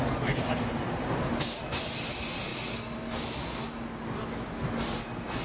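Electric train's air brakes hissing in a series of short blasts of compressed air, starting about one and a half seconds in, over the steady hum and low rumble of a waiting train.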